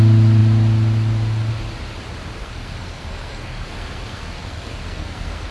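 Final chord on an electric guitar ringing out and fading away, dying out about one and a half seconds in; after that only a faint steady hiss remains.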